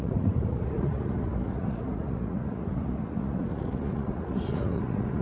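Steady low rumble of road and engine noise inside a car's cabin at freeway speed.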